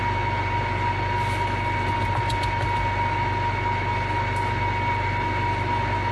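Steady electrical-sounding hum with a faint high whine, and a few faint light clicks about one and a half to two and a half seconds in as a wooden mixing stick dabs glue onto a resin topper.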